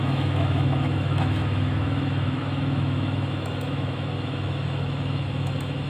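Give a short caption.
A steady low mechanical hum over a background hiss.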